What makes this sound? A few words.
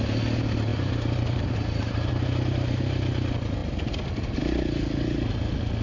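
motorcycle engine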